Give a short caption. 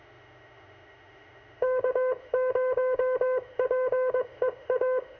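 A two-meter radio repeater heard through a receiver.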